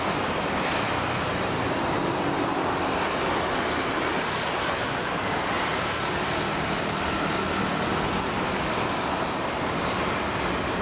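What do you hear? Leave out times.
Twin Pratt & Whitney PT6A-60A turboprop engines of a Beechcraft King Air 350i running steadily at taxi power, propellers turning, as the aircraft taxis along the runway.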